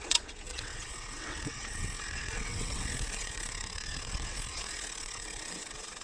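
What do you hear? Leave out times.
Mountain bike rolling along a dirt trail strewn with leaves and twigs.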